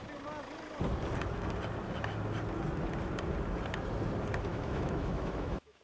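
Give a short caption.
Police Toyota SUV running slowly on a dirt track close by, with voices in the background.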